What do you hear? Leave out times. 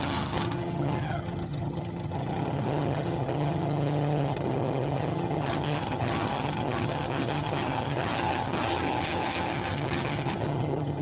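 Custom motorcycle engine with an open bellmouth intake being revved again and again, its pitch climbing and falling back with each twist of the throttle.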